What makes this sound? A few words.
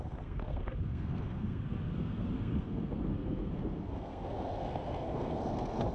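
wind noise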